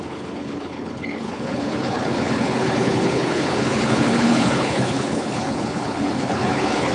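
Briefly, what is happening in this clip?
Scania single-deck bus diesel engine and ZF automatic gearbox, heard from inside the saloon as the bus drives and gathers speed.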